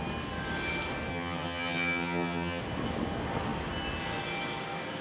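Amplified sewing machine fed through a mixer, making a steady, dense mechanical drone with short high tones scattered through it; the deep low end drops out near the end.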